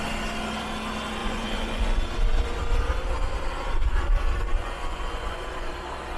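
Early Cummins diesel engine of a restored Linn half-track tractor truck running, with an uneven low rumble.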